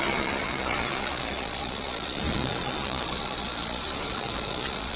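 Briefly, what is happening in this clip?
Running noise of a plastic pipe extrusion line.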